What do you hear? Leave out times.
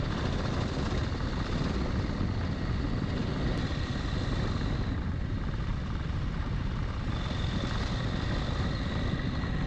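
Dual-sport motorcycle running steadily while being ridden, with heavy wind rush on the microphone.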